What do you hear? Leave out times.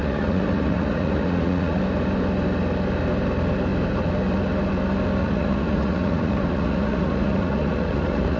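Triumph Sprint's three-cylinder engine running on the move at steady revs, heard from the bike with wind noise underneath.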